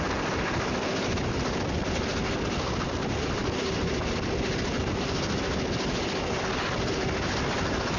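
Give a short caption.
DR class 41 two-cylinder steam locomotive working hard up a gradient, its exhaust beats heard steady and loud from an open coach window behind it, with wind buffeting the microphone.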